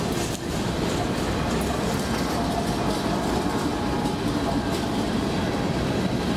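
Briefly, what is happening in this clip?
Freight train of open-top hopper cars rolling past close by: a steady rumble of steel wheels on rail, with a continuous run of clicks and clacks from the wheels passing over the rail joints.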